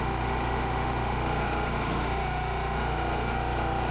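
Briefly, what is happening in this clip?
Gas engine of a Countyline 25-ton hydraulic log splitter running steadily while oak rounds are split. Its pitch dips briefly a few times as the engine takes load.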